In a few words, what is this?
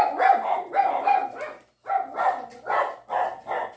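dog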